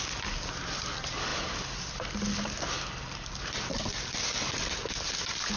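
Footsteps and body movement rustling through dead, dry grass and reeds, with a few sharp crackling snaps scattered through.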